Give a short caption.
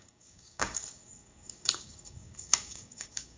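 Scissors and a small paper sticker being handled.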